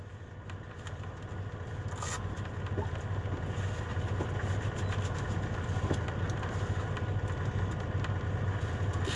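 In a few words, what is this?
boat engine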